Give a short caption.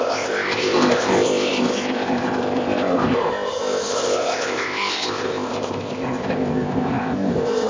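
Several F2/F3 single-seater race cars with V6 engines, one after another, braking and downshifting into a chicane. Their engine notes drop sharply in pitch several times, and in between they climb slowly again as the cars pull away.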